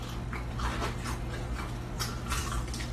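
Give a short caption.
Close-up mouth sounds of someone biting and chewing a crispy fried chicken wing: irregular crunches and wet chewing clicks, over a steady low hum.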